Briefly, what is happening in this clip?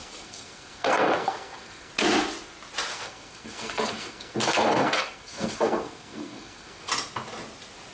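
Small plastic toiletry items, such as toothbrushes, razor heads and tubes, knocking and clattering as they are picked out of a wooden drawer and set down on a bathroom countertop. The knocks and rustles are irregular.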